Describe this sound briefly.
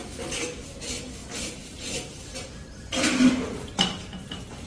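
Adjustable spanner clinking against the lug nuts of a steel wheel as they are loosened: a run of light, separate metallic clinks.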